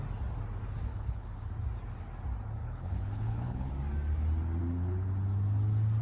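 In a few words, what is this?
vehicle engine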